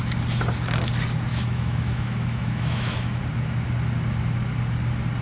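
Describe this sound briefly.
Pages of a hardcover picture book being turned and the book handled, faint paper rustles and light taps, over a steady low hum.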